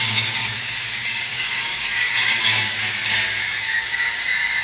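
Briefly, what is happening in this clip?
Angle grinder working the steel sheet of a truck's fabricated front body panel: a few short bursts.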